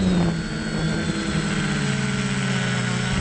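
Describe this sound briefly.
DJI Flamewheel F450 quadcopter's electric motors and propellers running in flight, heard from the camera on board.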